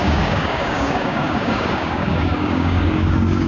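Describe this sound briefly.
Heavy diesel trucks and buses passing close on a highway.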